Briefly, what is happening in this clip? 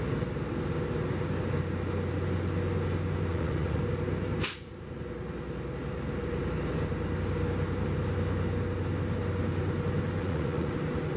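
Diesel locomotive engines running steadily with a loud, constant low hum as trains stand and creep through the station.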